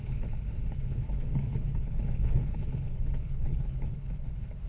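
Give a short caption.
Toyota Land Cruiser 80 Series engine and drivetrain running as the truck is driven off road: a steady low drone that rises and falls slightly in level.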